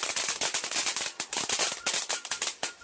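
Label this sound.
firework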